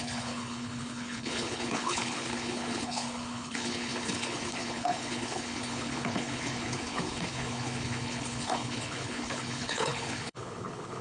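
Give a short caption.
Chicken and vegetable pieces sizzling in an aluminium pot, with a few sharp knocks.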